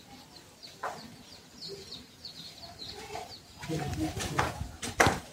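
Rose-ringed parakeet calling: faint short high chirps at first, then from about four seconds in louder, harsh squawks and clicks, the loudest near the end.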